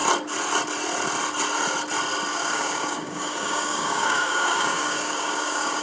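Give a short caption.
A gouge cutting a spinning blank of wood and blue epoxy resin on a wood lathe: a steady scraping hiss over the lathe motor's constant hum.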